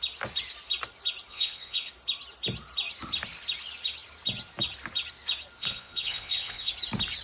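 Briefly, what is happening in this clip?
Birds chirping over a steady high outdoor insect chorus, with scattered small clicks and rustles of hands tossing salted eggplant slices in a metal basin.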